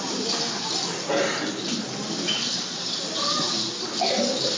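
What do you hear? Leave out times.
Imitated frog calls.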